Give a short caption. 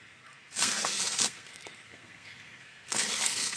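Handfuls of red soil dropped onto dry leaves in a metal bucket.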